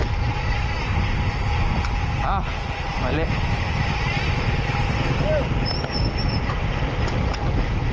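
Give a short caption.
Wind rushing over the microphone of a camera riding on a moving road bike, a steady low rumble throughout.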